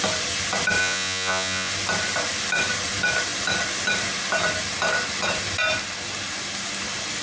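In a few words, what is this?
frying food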